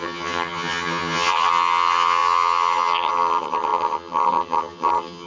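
A single-serve pod coffee maker dispensing coffee into a mug: a steady pouring hiss that swells about a second in, then breaks into short sputtering spurts near the end as the brewer pushes out the last of the water and the stream stops.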